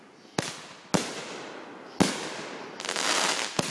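Aerial fireworks bursting overhead: four sharp bangs, each trailing off in an echo. A short rush of crackling comes about three seconds in.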